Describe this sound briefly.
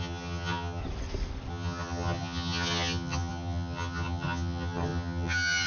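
Fishing rod and baitcasting reel being handled and reeled in.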